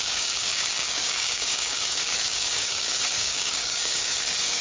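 Finely chopped cauliflower florets sizzling steadily in hot mustard oil in a kadai: a loud, even hiss of frying.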